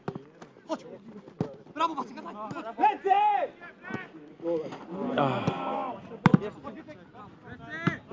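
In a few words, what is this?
football match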